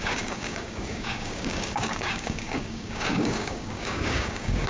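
Tea towel rustling and tiny resin diamond-painting drills ticking and pattering as they are scraped across the cloth into a small plastic tray. A dog whines briefly about three and a half seconds in.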